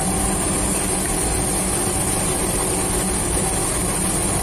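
Steady drone of a commercial kitchen's exhaust hood fans and ventilation running, with a low rumble and a high hiss held at a constant level.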